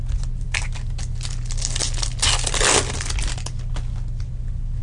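Foil wrapper of a Topps Chrome jumbo card pack being torn open and crinkled: a run of crackly rustles, loudest about halfway through, then it stops.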